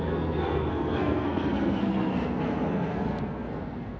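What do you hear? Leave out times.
P-38 Lightning's twin Allison V-1710 V-12 engines in low fly-bys.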